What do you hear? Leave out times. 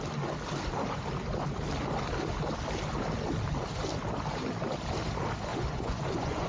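Legs wading through knee-deep water: continuous irregular sloshing and splashing.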